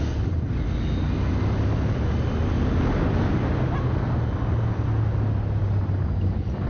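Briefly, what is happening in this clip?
Royal Enfield GT650's parallel-twin engine running steadily at riding speed, buried under loud wind rushing over the rider's microphone.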